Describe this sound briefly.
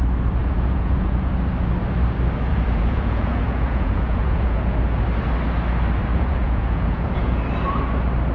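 Steady city street noise: road traffic running with a constant low rumble.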